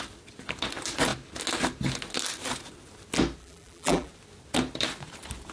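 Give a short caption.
Soft clay butter slime, softened with lotion and shaving foam, being pressed, poked and stretched by hand.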